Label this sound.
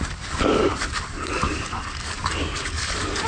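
dog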